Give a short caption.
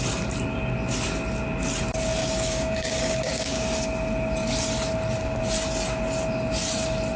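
Knife cutting through ripe watermelon flesh, scoring it into small cubes: a run of short, irregular, soft wet cutting strokes. A steady faint hum with a thin tone runs underneath.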